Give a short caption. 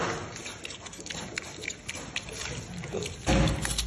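Wild boar piglet chewing and crunching apple taken from a hand, in a run of small wet clicks, with its hooves tapping on the tiled floor.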